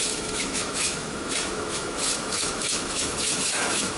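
Plastic bottle of dried red chili flakes shaken over a plate: a quick, irregular series of short, dry rattles, the strongest near the end.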